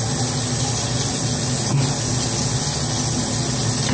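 Bathroom sink faucet running, a steady stream of water splashing into the basin.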